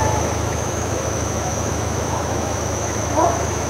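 Steady, high-pitched insect trill as outdoor ambience, with a couple of faint short chirps, one at the start and one about three and a half seconds in.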